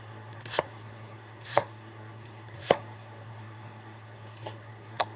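Chef's knife cutting through a spring cabbage into thick pieces, each stroke ending in a sharp knock on a plastic cutting board. There are six strokes at about one a second, with a longer pause after the fourth. A steady low hum runs underneath.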